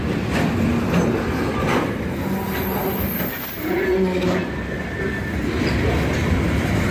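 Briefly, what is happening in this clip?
Mixed freight cars of a CSX manifest train rolling past: a steady rumble of steel wheels on rail, with thin high-pitched wheel squeals coming and going.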